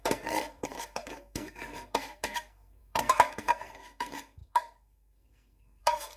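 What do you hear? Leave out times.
Coconut milk poured into a nonstick frying pan, with repeated clinks and knocks of the container against the pan.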